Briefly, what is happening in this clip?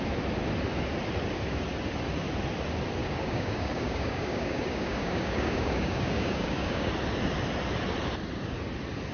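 Sea surf breaking and washing up a sandy beach: a steady rushing wash of waves.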